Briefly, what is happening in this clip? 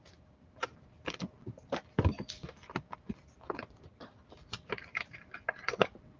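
Trading cards and their clear plastic holders being handled.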